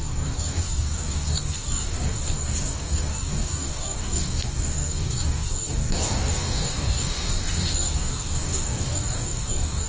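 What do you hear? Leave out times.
Trail-camera outdoor ambience: a steady low hum and a thin constant high whine, with faint scattered ticks and insect chirps.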